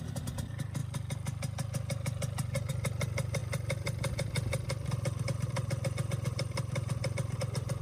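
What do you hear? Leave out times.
1994 Piaggio Zip scooter's air-cooled two-stroke engine, fitted with a 70cc cylinder, started for the first time.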